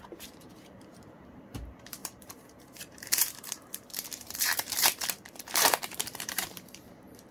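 Paper trading cards sliding and rubbing against each other as they are sorted by hand: a soft thump about one and a half seconds in, then three short bursts of scratchy rustling.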